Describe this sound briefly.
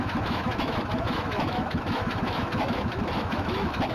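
Vintage hit-and-miss stationary engines running: a loud, steady mechanical clatter.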